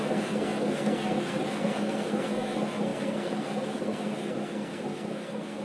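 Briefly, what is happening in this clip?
A boat's engine droning steadily over the hiss of water spraying and rushing along the hull as the boat moves.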